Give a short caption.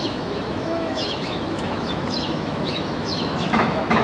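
Small birds chirping in short, repeated calls, over a steady low background rumble like distant town traffic.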